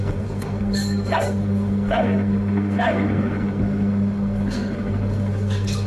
World Listen Today My Kitchen No Longer Tomorrow
wld, world listening day